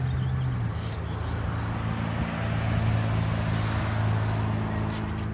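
An engine running steadily with a low hum that shifts a little in pitch, with a few scrapes of a hand trowel in dry soil near the end.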